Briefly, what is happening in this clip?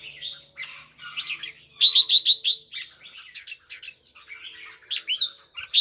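Red-whiskered bulbul giving rapid, chattering kek-kek calls, with several louder bursts.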